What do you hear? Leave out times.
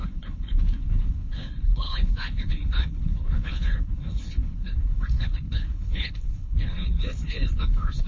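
Steady low rumble of road and engine noise inside the cab of a moving truck, with people talking over it.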